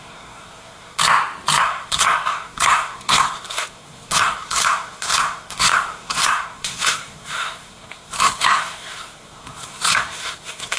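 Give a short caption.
A chef's knife chopping on a wooden cutting board, dicing onion in quick runs of strokes with short pauses.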